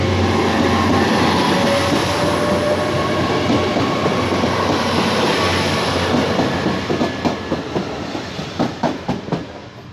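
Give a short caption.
GWR Class 802 bi-mode train passing over the level crossing: a rushing rumble with a rapid clatter of wheels over the rail joints. It builds to a peak mid-way.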